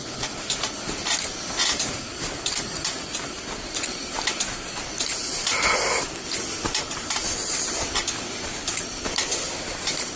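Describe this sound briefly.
Footsteps on a gritty, sandy marl floor and handling noise from a handheld camera: scattered soft clicks and scuffs over a steady low hiss.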